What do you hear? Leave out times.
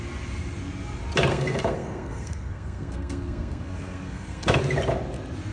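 Cable tie stainless-steel barb inserting machine cycling.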